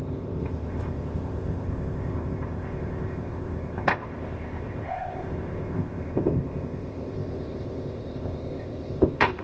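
Steady low hum, with about half a dozen short sharp knocks and taps scattered through it, the loudest about four and nine seconds in.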